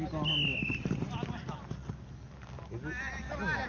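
A short, slightly falling whistle blast about half a second in, among people's voices on a football pitch, with a few short knocks early on.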